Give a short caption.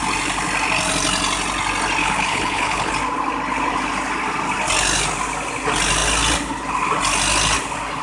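Sonalika DI 750 tractor's diesel engine running steadily in gear while the tractor is driven out of a mud pit, its rear tyre churning mud and grinding on a wooden block wedged under it for grip.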